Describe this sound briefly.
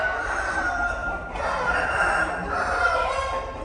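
Rooster crowing.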